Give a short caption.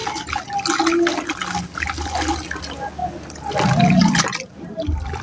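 Wet, gritty sand-cement lumps crumbled by hand into a bucket of muddy water.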